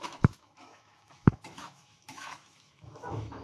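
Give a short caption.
Metal spatula scraping and stirring vermicelli as it fries in ghee in a steel wok.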